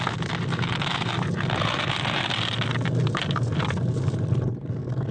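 Boat anchor being let go: the anchor chain rattling and scraping as it pays out over the bow, a loud, continuous clatter that dies away just before the end.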